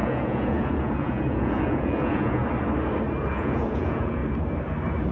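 Airbus A321-211 airliner flying overhead, its CFM56-5B turbofan engines giving a steady, even jet drone that neither rises nor falls.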